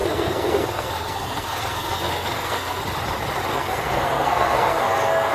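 Motorcycle engine running while riding along a road, with wind rushing over the microphone; slowly getting louder toward the end.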